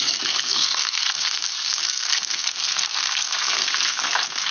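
Pieces of raw kole fish hit a wok of hot oil, which bursts at once into a dense, steady sizzle full of fine crackles as it boils around the fish.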